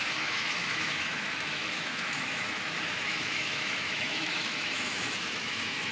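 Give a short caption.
Model trains running on a model railway layout's track, a steady rolling noise with no breaks.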